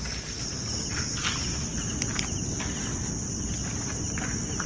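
Crickets chirping steadily, with a few footsteps and a low rumble underneath.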